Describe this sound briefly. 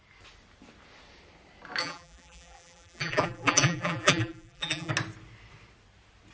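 Metal knocks and clatter as a lathe's three-jaw chuck is tightened with its key on an aluminium bar.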